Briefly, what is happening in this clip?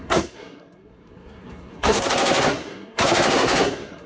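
Rifle firing on full auto at an indoor range.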